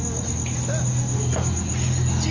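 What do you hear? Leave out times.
Crickets chirping steadily in a rapid, even pulse over a low steady hum.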